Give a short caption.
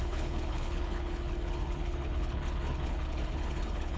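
Caterpillar 308E excavator's diesel engine running steadily while the machine drives along pavement, heard from inside the cab, with a deep rumble and a constant hum over it.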